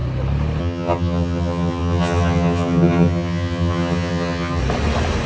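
Toyota Land Cruiser Prado's V6 engine running steadily with a low hum, just after clearing a steep off-road climb with its rear differential lock engaged. A short click about half a second in.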